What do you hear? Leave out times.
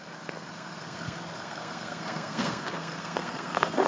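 Ford F550's 6.0-litre Power Stroke V8 diesel idling steadily while the Jerr-Dan hydraulic wheel-lift is lowered to the ground, the engine note shifting several times.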